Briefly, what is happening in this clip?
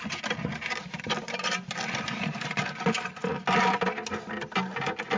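Handling noise of plastic 3D-printer parts and wiring being fitted inside a plastic enclosure.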